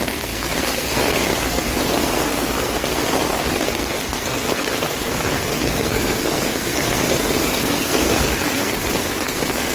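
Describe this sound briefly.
Heavy downpour of rain falling steadily and densely onto the street and paving.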